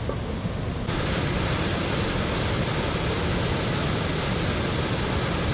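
Düden waterfall's rushing water, a steady, even hiss. It jumps abruptly louder about half a second in and cuts off just before the end.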